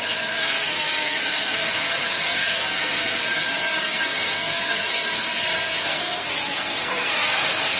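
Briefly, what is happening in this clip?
Blade Nano QX micro quadcopter in flight, its motors and small propellers making a steady high-pitched whine.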